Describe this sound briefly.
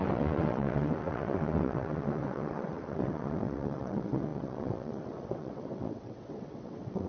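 A thunderclap starting suddenly.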